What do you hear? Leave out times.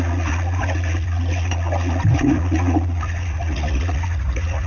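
Sound picked up by a camera submerged in a swimming pool while a dog paddles at the surface above: muffled swirling and bubbling water over a steady low hum.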